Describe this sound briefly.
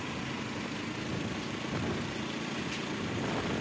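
Engine of the vehicle carrying the camera, running steadily as it drives slowly along the street, mixed with wind and road noise.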